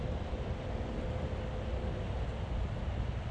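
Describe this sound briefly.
Wind buffeting the microphone: a steady, heavy low rumble.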